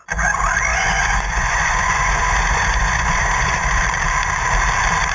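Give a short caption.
Radio-controlled car driving fast over grass, heard from a camera mounted on the car: steady motor and drivetrain whine mixed with rushing wind and rumble from the wheels on the turf.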